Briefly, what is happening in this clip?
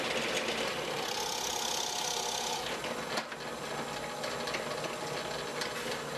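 Drill press running steadily, its 5/8-inch Forstner bit boring shallow recesses into wooden canoe seat frames to hide the nuts and washers. The cutting comes in stronger spells.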